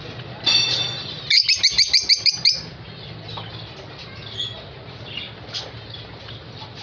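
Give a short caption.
Rosy-faced (peach-faced) lovebirds chattering in several bursts of rapid, high chirps, with a steady low hum underneath.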